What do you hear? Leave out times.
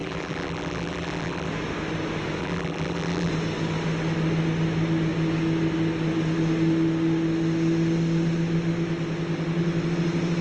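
Boeing 787-8 airliner under pushback by a towbar tug: a steady rushing noise of aircraft and ground machinery that slowly grows louder.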